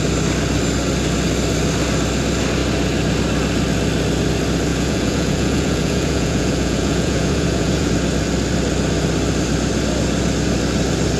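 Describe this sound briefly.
Diesel engine of a Hitachi Zaxis hydraulic excavator running steadily, an even drone that holds the same pitch throughout.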